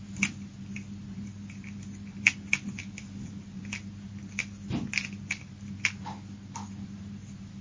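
Plastic pyraminx puzzle being turned fast by hand: a dozen or so quiet, irregular clicks as its layers snap round. A faint low steady hum underneath.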